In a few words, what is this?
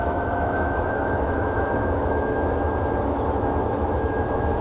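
jet engine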